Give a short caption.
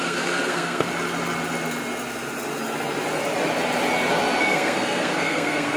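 A few sharp clicks as the height-adjustment knob of a Royal Commercial upright vacuum is set.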